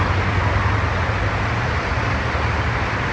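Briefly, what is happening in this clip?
Steady outdoor background noise: a low rumble with an even hiss over it, like distant traffic.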